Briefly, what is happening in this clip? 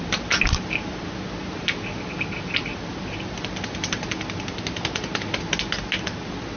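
Fingertips and palms patting skincare serum into the face.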